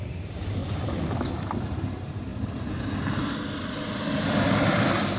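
A minibus and a car driving past, with engine and tyre noise that grows louder as the bus comes close, loudest about five seconds in.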